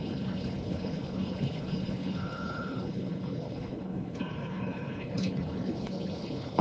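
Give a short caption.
City bus running, heard from inside the cabin as a steady low drone.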